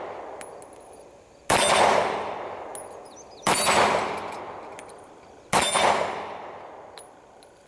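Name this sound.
pistol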